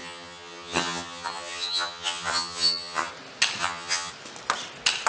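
Table tennis rally: the ball clicking sharply off the rackets and the table in quick alternation, about three to four hits a second, starting about a second in.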